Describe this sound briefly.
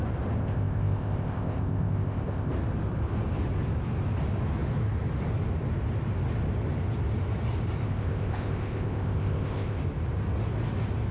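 Passenger train running across a steel truss railway bridge, heard from an open coach door: a loud, steady rumble of the wheels on the rails.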